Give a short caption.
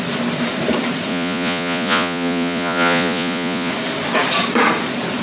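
Light footsteps and shuffling on a tile floor and a play mat over a faint steady hum.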